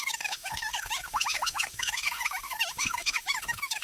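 Audio of a fast-forwarded recording, played back many times faster than normal, heard as a rapid, garbled, chirping chatter with no intelligible words.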